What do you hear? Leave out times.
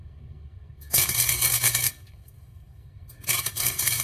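Wire-feed (MIG) welder laying two tack welds on a nut on threaded rod: two bursts of arc crackle.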